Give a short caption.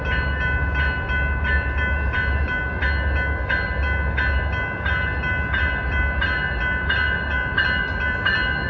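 A train passing close by: a continuous low rumble under a steady high-pitched ringing.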